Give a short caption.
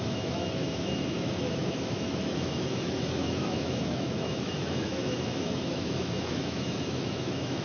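Steady jet aircraft noise: an even rush with a constant high whine, unchanging throughout.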